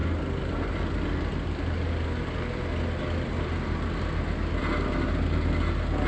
Fuxinggang, Taipei - Construction noise
Construction noise, Being filled and paved road, Binaural recordings, Sony PCM D50 + Soundman OKM II